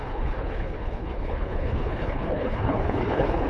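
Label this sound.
jet airliner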